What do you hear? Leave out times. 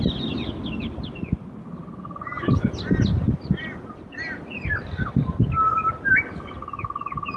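Pied butcherbird calling: short whistled chirps and slurred notes.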